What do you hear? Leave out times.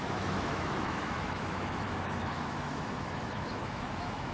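A car passing close by.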